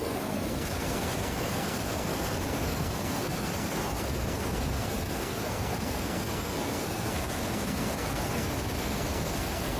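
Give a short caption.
Small river's running water.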